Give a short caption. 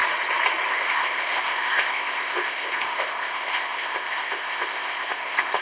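Steady rain falling.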